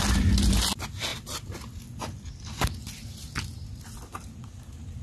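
Crinkling, rustling noise for about a second that cuts off abruptly, then a quiet stretch with scattered faint clicks and ticks, one louder click nearly three seconds in.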